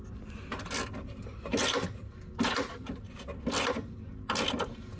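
Hands rummaging among wires and cables behind the metal panel of a GMC PD3751 Silversides bus: several short scrapes and knocks of metal and wire, irregularly about a second apart.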